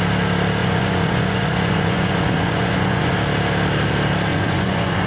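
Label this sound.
motorcycle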